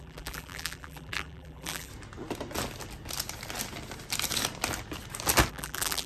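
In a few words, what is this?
plastic bag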